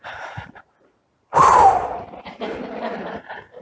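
A man's loud, breathy exhale or sigh into a microphone about one and a half seconds in, falling in pitch, with faint handling noises around it.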